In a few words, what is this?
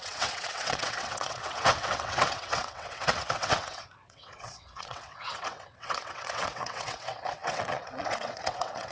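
plastic bag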